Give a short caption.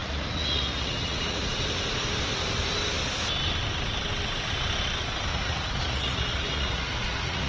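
City road traffic: a steady rush of engines and tyres.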